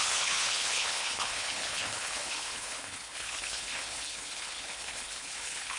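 Whole sea bream frying in hot sunflower oil in a pan, a dense steady sizzle right after the fish goes in. The sizzle is loudest at the start and slowly eases.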